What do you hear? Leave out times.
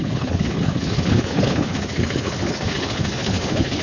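Motorcycle engine running steadily while riding over a rough, muddy dirt road, with frequent knocks and rattles from the bumpy surface.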